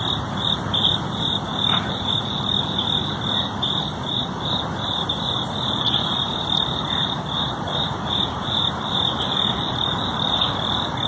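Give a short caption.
A chorus of chirping insects.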